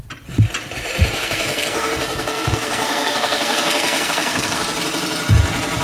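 Swardman Electra battery-powered reel mower running, its spinning cylinder reel cutting grass as it is pushed across the lawn; the steady whirring comes in about a second in, with a few dull thumps over it.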